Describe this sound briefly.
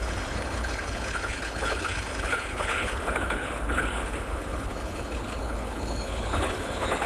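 A CSX double-stack container train led by two diesel locomotives rolling slowly through a junction. Steel wheels squeal on the rails in thin, high tones that come and go, over a steady low rumble of engines and cars.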